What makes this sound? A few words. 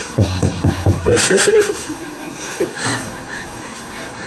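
laughter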